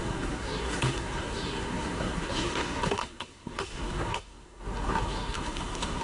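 Steady low background hiss, broken by a handful of sharp clicks and taps between about three and four and a half seconds in, where the hiss briefly drops out.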